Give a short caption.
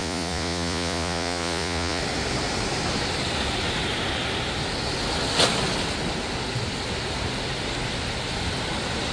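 Small waves breaking and washing up on a sandy shore, a steady rush of surf.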